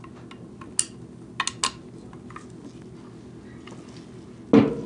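Small metal parts of an HVLP spray gun being handled and fitted into the aluminium gun body: a few light clicks about a second in and again a little later, then one loud knock near the end.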